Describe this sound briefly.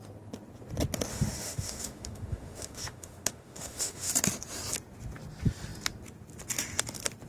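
Knife blade cutting through packing tape and cardboard on a shipping box, with tape tearing and cardboard scraping in irregular clicks and scrapes.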